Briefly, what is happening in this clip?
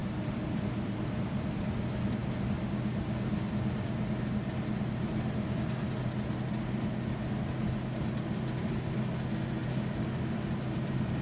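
Truck engine running steadily at highway cruising speed, with a steady hum and road noise, heard from inside the cab.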